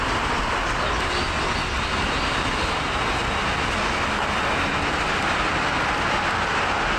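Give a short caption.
City road traffic: cars passing on a multi-lane street, their tyre and engine noise swelling and fading, over a steady low rumble.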